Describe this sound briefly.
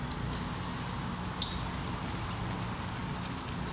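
Battered stuffed tofu deep-frying in hot oil in a wok.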